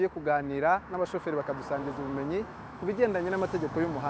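Speech only: a man talking into a handheld microphone, with a faint steady low hum beneath his voice.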